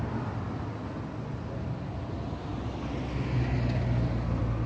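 Street traffic: a motor vehicle's engine rumbling under the general road noise, growing louder about three seconds in.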